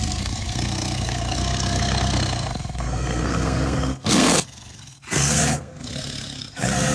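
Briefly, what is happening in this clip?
Tiger roaring and growling again and again, a run of loud, rough calls separated by short pauses.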